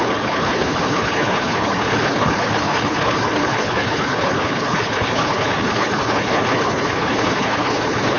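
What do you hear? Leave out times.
Emergency vehicle engines idling, a steady rumble with a faint hum.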